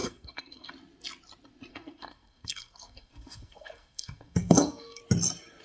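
A forkful of ramen noodles slurped, then chewing with small wet clicks. Near the end come a few louder scrapes and clinks of a metal fork in a glass bowl.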